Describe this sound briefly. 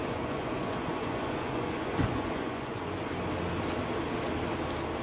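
Steady hum and noise of a car running.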